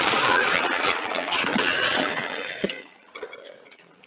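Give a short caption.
A small plane's engine drone building and shifting in pitch as it comes in low.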